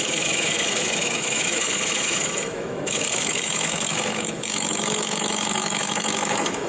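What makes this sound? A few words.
wood lathe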